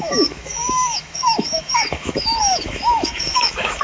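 A person imitating a crying dog: a string of short, high whimpering whines, each rising and falling in pitch. About four seconds in comes a single loud knock.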